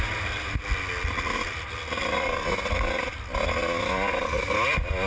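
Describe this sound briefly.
Kawasaki KX125 two-stroke motocross engine ridden hard, its pitch climbing and dropping back several times as the throttle opens and shuts, with wind rumble and knocks on the on-bike microphone.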